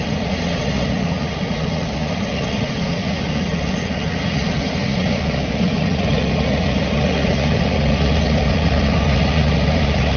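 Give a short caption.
Airbus H145 twin-turbine helicopter running on the ground with its rotors turning: a steady turbine whine over the rotor noise.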